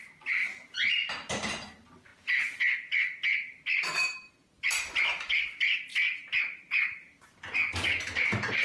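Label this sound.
cockatiel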